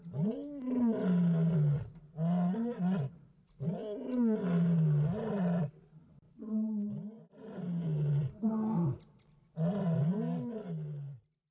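A big cat roaring: a series of about six loud, drawn-out roars, each rising and falling in pitch, with short pauses between them. The roars stop abruptly just before the end.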